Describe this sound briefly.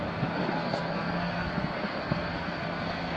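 A Chevrolet C7500 truck's V8 diesel engine idling steadily.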